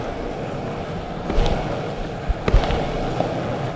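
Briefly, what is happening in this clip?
Longboard wheels rolling over asphalt with a steady rumble.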